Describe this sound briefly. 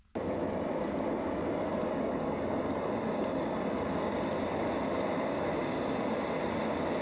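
Water pouring in a steady stream from a plastic bike bottle into a cooking pot of ragú, adding the water for the rice.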